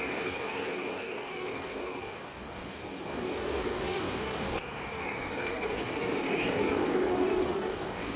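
G-scale model diesel locomotive and passenger cars running along outdoor garden-railway track: a steady rolling noise of wheels on rail and motor. The sound cuts abruptly to a duller, similar running noise about four seconds in.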